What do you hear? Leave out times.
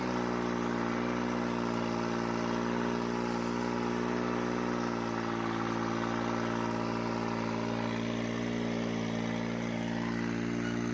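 New Holland 3630 tractor's three-cylinder diesel engine running steadily under load while pulling a disc harrow. Its engine speed shifts slightly a few times.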